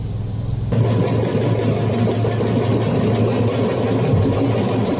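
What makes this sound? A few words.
ambient noise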